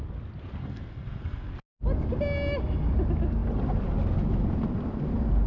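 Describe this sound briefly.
Wind buffeting the microphone over rough sea.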